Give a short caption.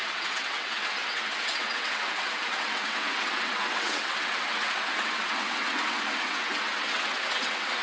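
Model train running along the layout track: a steady rolling noise from the locomotive and cars on the rails, with a few faint clicks.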